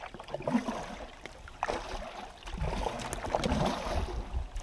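Kayak paddle strokes dipping and splashing beside a solo canoe, with water trickling off the blades and small knocks; it grows louder from about halfway through.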